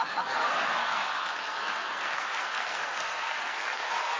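Large audience applauding, a steady, dense wash of clapping.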